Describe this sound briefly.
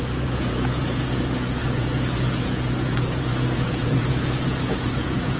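Engine and road noise heard from inside a moving vehicle on a wet road: a steady low drone under an even hiss.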